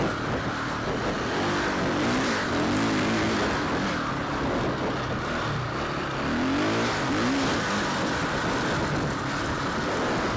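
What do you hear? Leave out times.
Enduro dirt bike engine heard from the bike's own on-board camera, revving up and down again and again as the rider works the throttle and gears, over a steady rushing noise.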